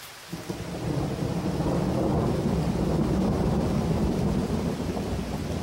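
A low rumbling noise that starts about half a second in, swells over the next second or so and then holds steady.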